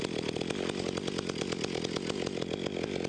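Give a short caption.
Stihl chainsaw idling steadily.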